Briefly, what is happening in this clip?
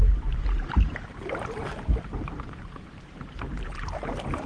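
Kayak paddle strokes.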